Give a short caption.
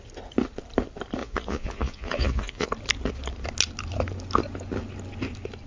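Close-miked mouth sounds of someone eating wet clay paste.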